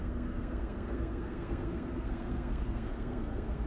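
Street traffic: vehicle engines running with a steady low rumble and a faint engine hum, with no single event standing out.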